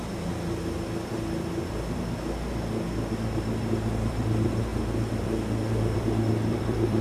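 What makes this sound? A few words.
engine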